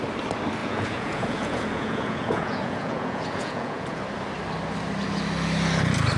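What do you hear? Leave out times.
Road traffic passing close by: two vehicles go past one after the other, each swelling up and fading away.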